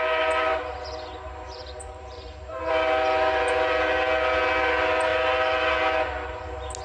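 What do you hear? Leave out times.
An Amtrak locomotive's Nathan K5LA five-chime air horn sounds a chord in a string of long blasts broken by short gaps.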